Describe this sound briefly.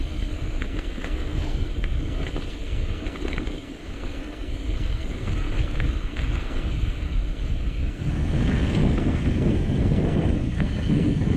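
Mountain bike riding down a rocky trail: tyres on dirt and rock, with a constant rattle of the bike over the bumps and heavy wind buffeting the microphone.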